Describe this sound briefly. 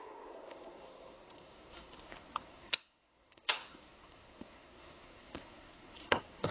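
A single .45 Long Colt round fired from the New England Firearms Survivor's .45 Colt/.410 barrel.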